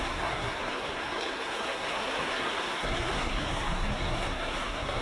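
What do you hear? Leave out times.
Small waves breaking and washing over a pebble beach.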